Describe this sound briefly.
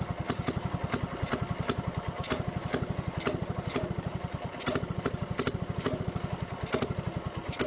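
Mini bike engine running through a straight-pipe header on its newly fitted aftermarket Mikuni carburetor, on a test run after being pull-started.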